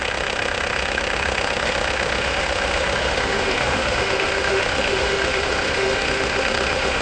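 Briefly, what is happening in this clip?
Peugeot 405 turbo-diesel engine idling steadily.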